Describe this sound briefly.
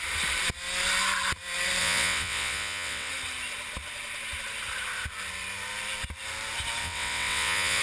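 Rotax 125 two-stroke kart engine revving up and down through the corners, its note broken by repeated sharp pops and misfires at high revs: a lean pop from the engine running too lean.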